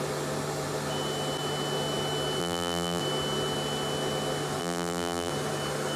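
DWX-52DCi dental milling machine's automatic disc changer moving a material adapter into place: a steady low hum with a thin, high-pitched motor whine that starts about half a second in and turns intermittent near the end.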